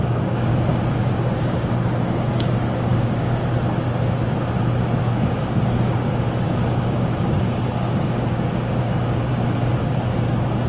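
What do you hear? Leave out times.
Shinkansen train's cabin noise as it slows along the platform coming into a station: a steady rumble with a constant low hum.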